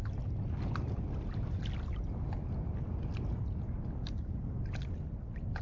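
Steady low rumble of wind on the microphone mixed with water sloshing and splashing as a hooked fish is brought in at the surface, with many small scattered ticks and drips.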